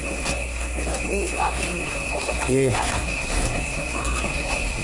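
Voices at a backyard boxing bout: faint chatter, then a man calling "oke" about two and a half seconds in. A few sharp knocks and a steady high-pitched tone run under the voices.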